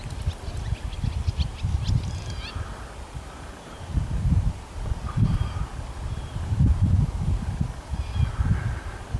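Wind buffeting the microphone in gusts, with faint, scattered bird calls in the distance: a few high chirps near the start and some lower, honk-like calls later on.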